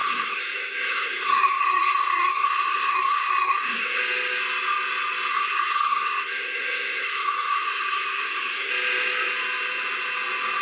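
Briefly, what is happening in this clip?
Metal lathe running, its carbide tool turning down a long steel hammer handle.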